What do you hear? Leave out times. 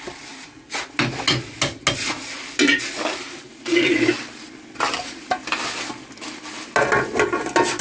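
Hand trowel scraping and clinking on mortar and stone while stones are set in a mortar bed: irregular short scrapes and sharp knocks.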